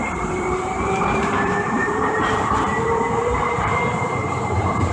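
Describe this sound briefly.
Siemens S200 light rail car's traction motors whining as the train accelerates.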